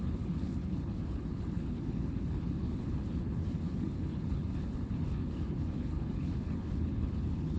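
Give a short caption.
Steady low drone of an Airbus A320-family airliner's jet engines and airflow, heard from inside the cabin during the climb after takeoff.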